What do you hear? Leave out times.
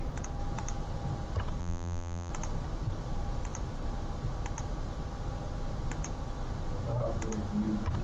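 Computer mouse clicking now and then, faint and irregular, over a faint steady hum.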